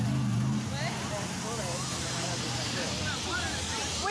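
A low, steady motor hum that weakens about a second in and fades by about three seconds. Voices talk in the background over an outdoor hiss.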